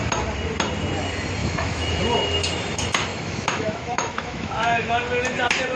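A butcher's cleaver chopping beef on a round wooden chopping block: a run of sharp chops, some about half a second apart. Background voices can be heard near the end.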